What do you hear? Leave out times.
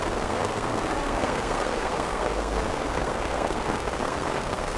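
Steady rain falling on a wet city street: an even hiss with many small drop ticks and a low rumble underneath.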